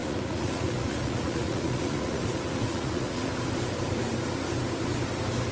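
Steady hum and whir of a running hose production line: the peeling and printing machines and the hose coiling turntable, with several steady low tones over an even mechanical noise.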